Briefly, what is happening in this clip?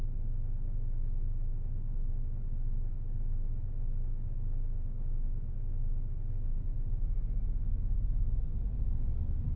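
Hino Selega LKG-RU1ESBA coach's inline-six diesel heard from inside the cabin, a steady low running rumble while under way.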